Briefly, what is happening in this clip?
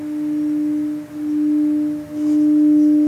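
Singing bowl holding one steady low tone with a fainter higher overtone, sustained without fading.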